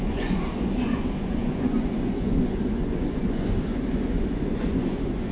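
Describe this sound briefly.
A Moscow Metro 81-760A/761A "Oka" subway train running between stations, heard from inside the car: a steady low rumble of wheels and running gear.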